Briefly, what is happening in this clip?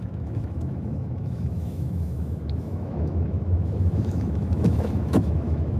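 Car driving on wet roads, heard from inside the cabin.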